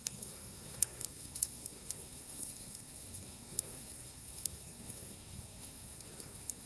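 Wood campfire crackling, with scattered irregular pops and one sharper snap just over half a second in.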